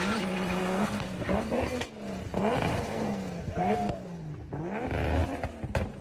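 Turbocharged BMW E36's M50 straight-six engine revving up and down in repeated throttle blips. There are sharp cracks about one and a half, three and a half and five and a half seconds in.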